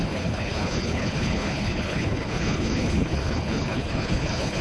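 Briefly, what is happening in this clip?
Hydraulic knuckle-boom brick loader crane running as its boom and hydraulic brick grabber move a stack of bricks: a steady mechanical rush with a faint high whine.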